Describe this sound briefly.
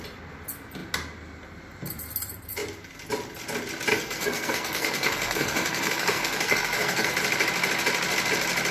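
Satyam sewing machine stitching fabric.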